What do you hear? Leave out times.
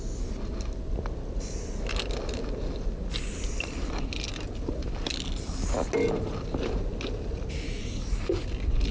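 Aerosol spray-paint cans hissing in short on-and-off bursts.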